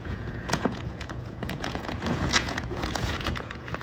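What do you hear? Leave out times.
Rummaging through a bag by hand: irregular rustling of things being moved, with scattered sharp clicks and knocks.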